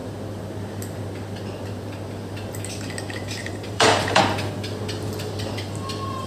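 Two sharp clinks of ceramic tableware, a third of a second apart, about halfway through, over a faint low steady hum.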